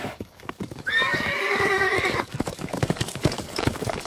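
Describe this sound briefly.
Horses neighing over a continual rapid clip-clop of hoofbeats.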